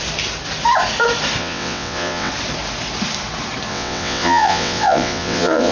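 Doberman puppies, about three weeks old, whimpering: short high cries that fall in pitch, a few near the start and three more close together near the end.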